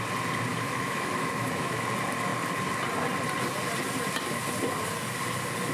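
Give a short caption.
Steady roar of a gas wok burner with a constant high whistle, as noodles are stir-fried in a steel wok. A metal ladle clicks against the wok now and then.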